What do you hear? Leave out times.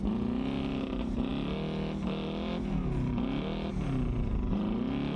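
Twin-turbocharged Subaru flat-four boxer engine heard from inside the cabin while the car is driven hard on snow.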